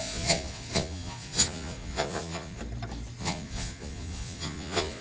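Several sharp metallic clicks and knocks at irregular intervals as the engine oil filter of a 65-ton crawler crane is worked loose with tools and hands during an oil service.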